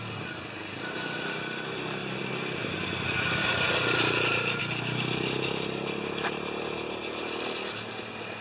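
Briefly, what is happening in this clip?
Thunder motorcycle, a small trail bike built as a replica of the Yamaha Tricker, riding past.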